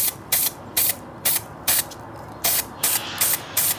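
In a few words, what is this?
spray can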